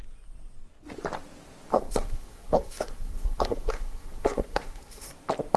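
Footsteps crunching on a dirt and rock hiking trail, paired scuffing steps about every three-quarters of a second.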